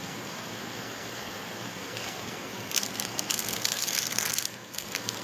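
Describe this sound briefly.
Steady whooshing of a noisy kitchen exhaust fan.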